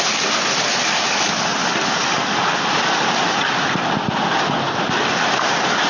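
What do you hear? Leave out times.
Hailstorm with rain pouring down: a dense, steady hiss with scattered sharp ticks of small hailstones, about a quarter to half inch, striking.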